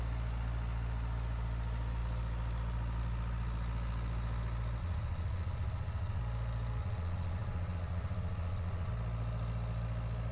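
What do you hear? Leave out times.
Heavy diesel truck engine of a cement spreader tanker running at a steady low speed, a constant low drone with hiss above it and no revving, while the truck spreads dry cement on a dirt roadbed.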